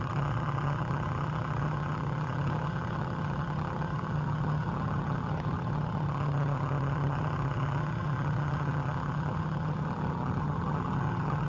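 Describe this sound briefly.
KTM 990 SMT's V-twin engine pulling the bike along.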